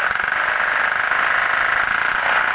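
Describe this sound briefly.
Single-cylinder air-cooled 456 cc Chinese 186F diesel engine (13 hp Winsun) running steadily on a blended fuel made from waste french fry oil.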